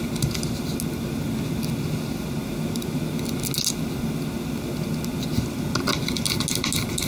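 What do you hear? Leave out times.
Small Phillips screwdriver turning tiny screws into a phone's plastic casing.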